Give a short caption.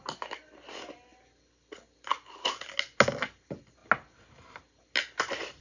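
Slime being squished, pressed and pulled by hand, giving runs of sticky crackling pops and clicks.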